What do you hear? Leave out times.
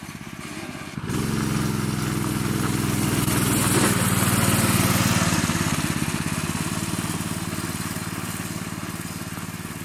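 Small engine of a kids' off-road buggy running as it drives by. It grows louder and fades away several times, with a few sudden jumps in level.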